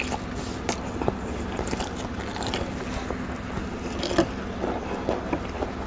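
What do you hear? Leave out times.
Close-miked chewing of bakso (meatball soup).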